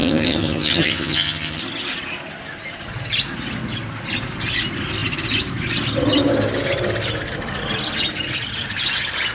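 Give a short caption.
A colony of budgerigars chattering, a steady stream of quick high chirps from many birds at once.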